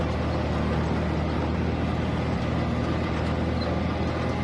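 1958 Massey Ferguson tractor engine running steadily as the tractor drives along, cutting off suddenly near the end.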